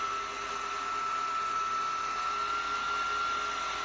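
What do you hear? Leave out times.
Nuna Ultimate 7 cordless floor cleaner running on carpet: a steady motor whine over an even rush of suction.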